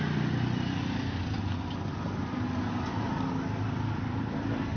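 A motor vehicle engine running close by in street traffic, a steady low hum that shifts slightly in pitch.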